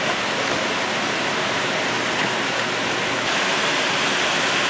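Scotchman GAA-600 CNC upcut non-ferrous circular cold saw running with its motor on and blade spinning free before a cut: a steady whirring hiss, with a single sharp click about two and a half seconds in.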